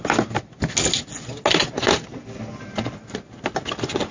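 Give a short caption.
Dremel 2200 gas torch kit parts clicking and clinking irregularly as they are handled and set into their metal tin case.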